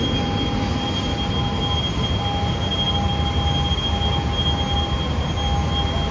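Steady machinery drone in a large aircraft maintenance hangar: a dense low rumble with a constant high-pitched whine and a fainter mid-pitched tone that comes and goes.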